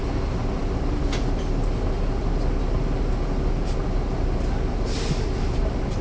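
Caterpillar C13 inline-six diesel engine of a NABI 40-foot transit bus running steadily, heard inside the cabin from a rear seat, with a short hiss about two-thirds of the way through. The engine grows louder near the end.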